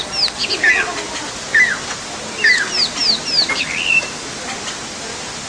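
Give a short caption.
Birds calling.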